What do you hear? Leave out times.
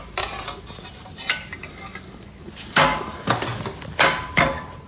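Metal clanks and knocks as a homemade louver punch-and-die set and a sheet of steel are handled and seated in a press. There are about nine sharp strikes at uneven intervals.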